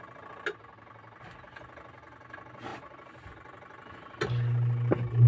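Wash motor of a Eureka semi-automatic washing machine pausing between agitation strokes with a couple of faint clicks, then switching on about four seconds in with a loud, steady hum as the pulsator starts turning. The pulsator turns weakly and needs a push by hand to get going, a fault that may lie in the motor, the capacitor or elsewhere.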